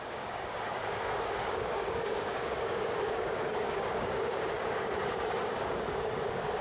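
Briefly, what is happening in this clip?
A full-size passenger train passing.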